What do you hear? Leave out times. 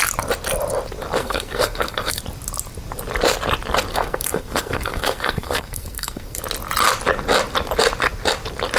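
Close-miked chewing of a stir-fried dish and kimchi. Clusters of wet crunches and mouth clicks come bite after bite, with short pauses between them.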